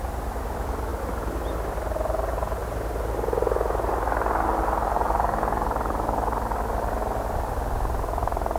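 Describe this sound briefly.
Bell 412 twin-engine helicopter hovering low.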